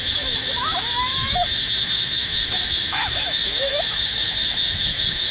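Steady high-pitched chirring of insects, with a few short high-pitched calls that slide up or down and some soft low thumps.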